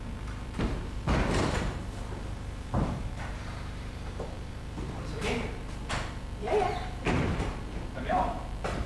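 A string of irregular knocks and thumps on a theatre stage, about a dozen, from an actor crossing the stage and handling a prop, with short vocal sounds among them.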